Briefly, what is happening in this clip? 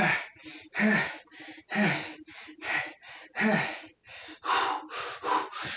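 A man breathing hard and fast while doing squats.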